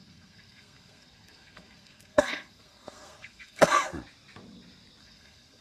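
Two loud coughs about a second and a half apart, the second the louder and longer.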